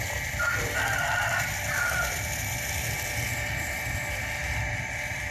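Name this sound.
rooster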